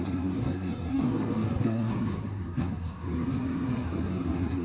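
Cabin noise of a PAZ 4234-05 bus under way: its Cummins ISF3.8 four-cylinder diesel running steadily, with road noise and a few light rattles of the body about two to three seconds in.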